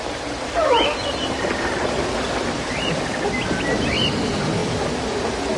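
A few short animal calls, high chirps and one lower falling call about a second in, over a steady background hiss.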